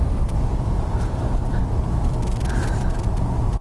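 Steady loud low rumble and hiss from the soundtrack of an old clinic-room video recording, with scattered faint clicks. It cuts off suddenly near the end.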